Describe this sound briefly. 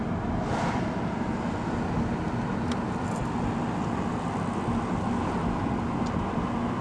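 Car driving at a steady speed, heard from inside the cabin: an even drone of engine and tyre road noise with a low steady hum.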